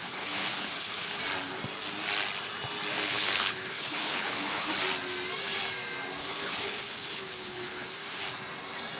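HK-450 electric RC helicopter flying overhead: the steady whine of its motor and rotor blades, the pitch wavering a little as it manoeuvres, with a louder rush of blade noise partway through.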